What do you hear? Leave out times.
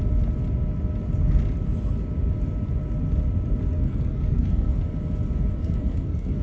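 Airliner cabin noise while taxiing after landing: a steady low rumble of the engines at idle with a few faint steady tones, broken by a few brief knocks.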